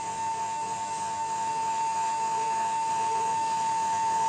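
A DC motor running on a Global THD-02 DC drive with a steady, high electrical whine, growing slightly louder toward the end.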